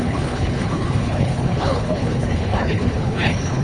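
Supermarket background noise: a steady low rumble, with faint voices of other shoppers.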